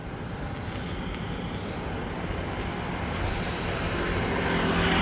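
Road vehicle noise growing steadily louder, with a steady engine hum coming in about three and a half seconds in.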